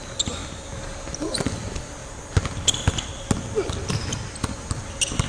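A basketball dribbled on a hardwood gym floor in a large hall, with irregular bounces. Short high squeaks of sneakers come from players cutting and sliding.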